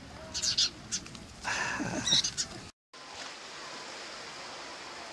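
House sparrows chirping, with a short burst of a voice about one and a half seconds in; after a brief cut, a steady wash of small waves lapping at a shore.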